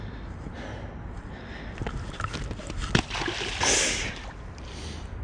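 A black buffalo released into a creek hits the water with one splash about four seconds in. A sharp knock comes just before it, over the light rustle of the fish being handled.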